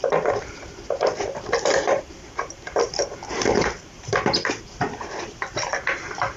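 Dog nosing and pawing at the blue plastic pieces of a plastic 'Dog Activity' puzzle feeder board: irregular short clicks and knocks of plastic, the loudest a little past the middle.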